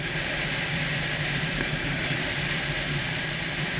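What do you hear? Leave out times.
Motorcycle cruising at a steady speed.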